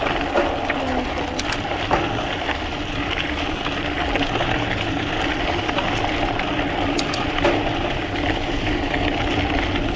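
Mountain bike rolling downhill on a dirt and gravel track: a steady rush of tyre noise and wind on the camera microphone, with a low rumble and scattered small clicks and rattles from stones and the bike.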